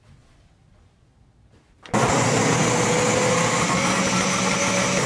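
Nutribullet blender motor running at full speed, pureeing sautéed spinach and onion into a sauce. It starts about one and a half seconds in, runs steadily for about three seconds, and cuts off suddenly.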